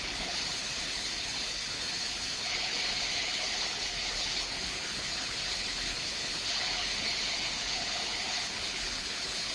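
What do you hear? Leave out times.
Steady, loud hiss of compressed air from Gema powder-coating equipment running its automatic colour-change cleaning, over a steady machine hum.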